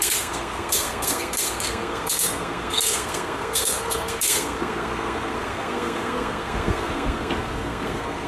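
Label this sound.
ratchet strap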